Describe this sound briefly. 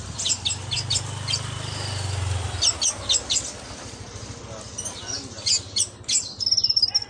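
Caged kolibri ninja (Van Hasselt's sunbird) singing in the lively, worked-up state birdkeepers call ngobra: a fast run of sharp, high-pitched chirps and short twittering trills.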